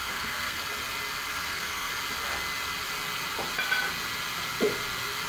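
Steady loud hiss, with a few faint metallic clinks about three and a half and four and a half seconds in; it cuts off abruptly near the end.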